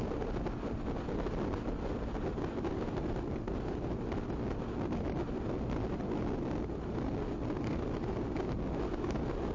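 Steady, heavy wind noise buffeting the microphone of a camera on a Yamaha XT350 motorcycle riding at highway speed, mostly covering the bike's own sound.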